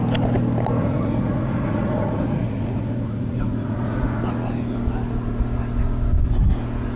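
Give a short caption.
Steady low mechanical hum.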